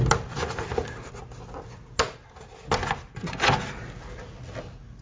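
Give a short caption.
Plastic body panels of a BMW R1250RT being handled: scraping and rubbing with a few sharp clicks as the tab catch is released and the radiator discharge duct is pulled free.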